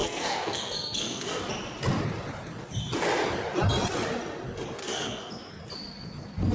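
Squash rally: the ball cracking off rackets and the court walls several times, with rubber-soled shoes squeaking sharply on the wooden court floor in short bursts.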